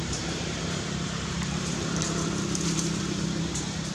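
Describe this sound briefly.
An engine running steadily: an even drone with a low held tone that does not change.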